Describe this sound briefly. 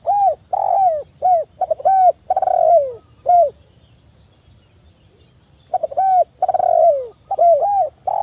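Spotted dove cooing in five bouts of several quick coos each.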